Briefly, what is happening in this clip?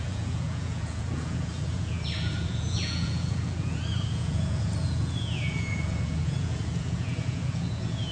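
Short high animal calls, each sliding quickly down in pitch, come in loose groups over a steady low rumble.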